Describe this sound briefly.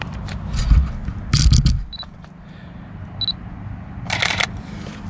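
Canon DSLR with a battery grip being handled and fired: clicks and knocks of handling, two short high autofocus-confirmation beeps.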